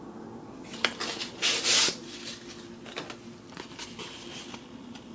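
Stiff paper card stock handled in the fingers: a sharp click about a second in, a louder dry rustle and slide of the card around two seconds, then lighter rustles and taps.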